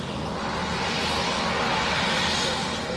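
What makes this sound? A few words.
jet engine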